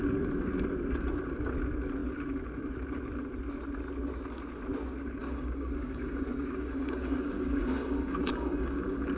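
Small motorcycle engine running steadily at low road speed, with wind and road noise.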